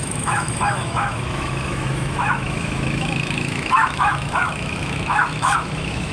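Small dog yapping: about nine short sharp barks, mostly in quick groups of two or three, over a steady low background hum.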